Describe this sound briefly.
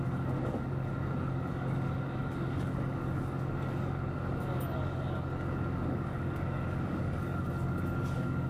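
Series 85 diesel express train running at speed, heard from inside the front car: a steady low drone of its Cummins diesel engines and wheels on rail, with a faint steady high tone over it.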